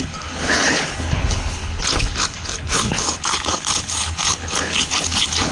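Knife cutting through a black drum, a quick run of short crunching scrapes that grows busier about one and a half seconds in.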